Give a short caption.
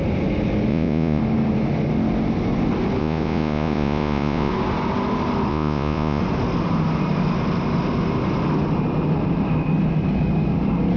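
Sportsman modified dirt-track race car's V8 engine heard from inside the cockpit, running hard on and off the throttle.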